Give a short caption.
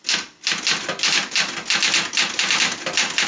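1972 Facit T2 manual office typewriter being typed on steadily: rapid clacking of keys and typebars striking the platen, broken by a few short pauses.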